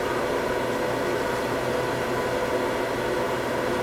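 Steady, even hiss with a faint hum underneath: background room tone with no distinct event.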